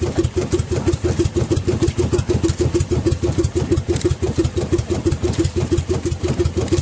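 Engine of a small motorized outrigger boat running steadily at a constant speed, with an even, rapid chugging beat of about six pulses a second.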